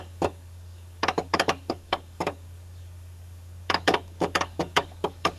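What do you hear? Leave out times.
Fingertips tapping and drumming on the plastic casing of a Canon all-in-one printer, in quick irregular runs of taps broken by a couple of short pauses, over a steady low hum.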